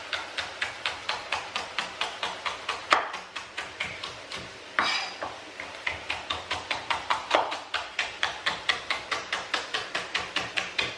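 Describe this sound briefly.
Kitchen knife chopping red pepper into thin strips on a wooden chopping board.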